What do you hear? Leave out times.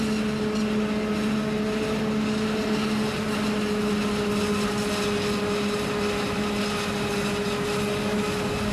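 Self-propelled forage harvester chopping standing maize, with a tractor and silage wagon running alongside.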